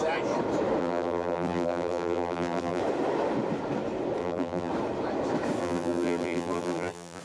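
A train running on the rails, its wheels clicking rhythmically over the rail joints. The sound drops away abruptly about six and a half seconds in.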